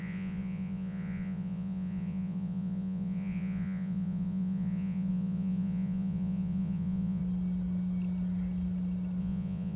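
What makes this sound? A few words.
singing bowl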